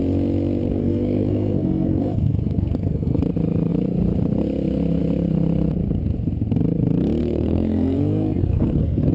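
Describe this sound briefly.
Honda CRF 230 trail bike's single-cylinder four-stroke engine running under way, its revs rising and falling over and over with the throttle and gear changes.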